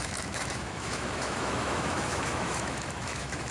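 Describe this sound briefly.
A plastic instant-noodle packet crinkling and crackling as it is handled and torn open.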